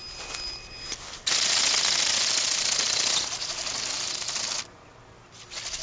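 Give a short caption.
Bionic Bird robotic bird's motor-driven wings flapping in a fast rattling buzz.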